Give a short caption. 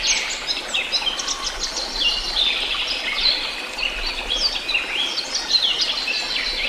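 A dense chorus of small birds chirping and twittering, with many quick high calls overlapping without a break.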